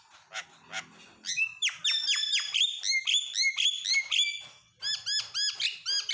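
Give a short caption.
Javan myna calling: a few short calls.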